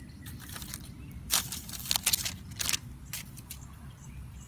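Handling noise from pieces of a smashed phone: a few short, sharp clicks and crackles as the fragments are handled and tossed into the grass, over a low steady rumble.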